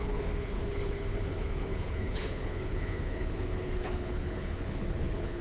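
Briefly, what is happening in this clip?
Seibu 2000 series field-chopper electric train heard from inside a motor car, traction motor and gear whine falling slowly in pitch over steady running noise as the train slows. Occasional clicks come from the wheels on the track.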